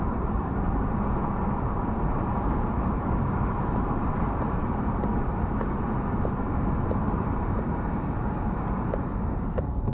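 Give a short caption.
Steady engine and road noise inside a moving car's cabin, as picked up by a dashboard camera.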